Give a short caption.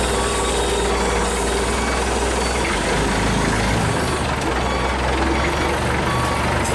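Old yellow forklift's engine running steadily as the forklift moves off.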